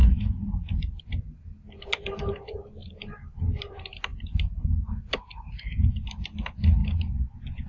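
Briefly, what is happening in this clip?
Computer keyboard being typed on: irregular key clicks, some in quick runs, over a low background rumble.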